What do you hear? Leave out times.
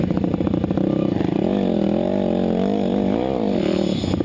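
Motocross bike's engine running hard through a race lap, its pitch rising and falling again and again as the rider accelerates, shifts and backs off.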